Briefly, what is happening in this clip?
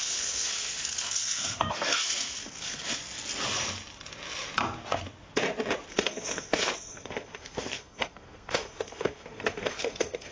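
Dry rice grains poured into a stainless steel mixing bowl.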